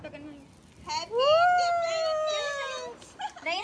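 A long howl, rising quickly in pitch and then slowly falling over about two seconds, with voices around it.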